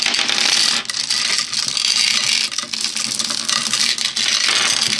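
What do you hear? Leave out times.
Cellophane wrapper of a lollipop crinkling as it is twisted and pulled off, with two short vocal sounds.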